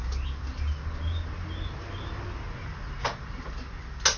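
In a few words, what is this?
outboard motor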